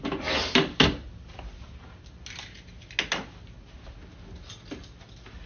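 Scattered knocks, clatters and rustles of household things being handled and put away, a cluster of them in the first second and a few sharper knocks around three seconds in.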